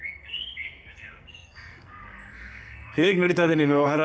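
Birds calling faintly in short, thin chirps and whistles. A man's voice then starts speaking loudly about three seconds in.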